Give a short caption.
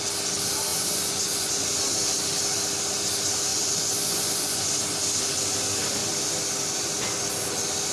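Compressed-air paint spray gun hissing as it sprays enamel undercoat. The hiss swells and drops as the trigger is pulled and eased, over a steady hum.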